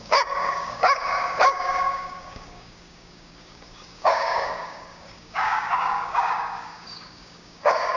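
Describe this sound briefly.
Dogs barking during play, in runs of several quick barks with short pauses between.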